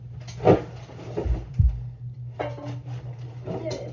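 Knocks and thumps of someone moving about a small room, the loudest a sharp knock just under a second in, followed by two dull thumps, over a steady low hum.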